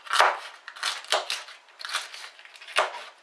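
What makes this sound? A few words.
knife chopping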